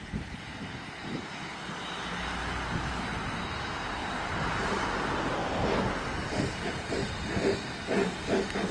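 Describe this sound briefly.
Narrow-gauge steam locomotives working a train away: the exhaust beats start slowly and quicken until they run together into a fast, steady chuffing with steam hiss, growing louder as the train comes on.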